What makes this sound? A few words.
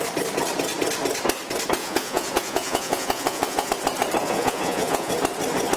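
stationary engine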